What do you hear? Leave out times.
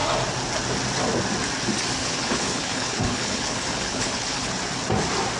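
Enamel pot of water boiling on a gas stove with pelmeni cooking in it: a steady bubbling hiss.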